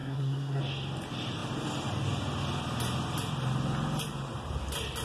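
A motor vehicle's engine, a low hum that swells through the middle and drops away near the end, as of a vehicle passing by. A few short clicks sound over it.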